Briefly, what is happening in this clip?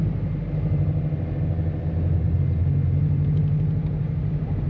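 A car driving, its engine running with road noise and the engine note rising and falling with speed.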